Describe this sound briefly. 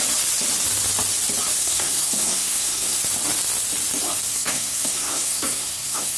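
Chopped onion, green chilli and grated ginger sizzling in hot oil with cumin seeds in a kadhai, stirred with a metal spoon that clinks and scrapes against the pan.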